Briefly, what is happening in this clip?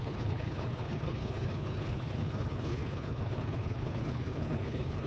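Several Union Pacific diesel-electric locomotives running under power at the head of a freight train, a loud, steady, deep engine drone.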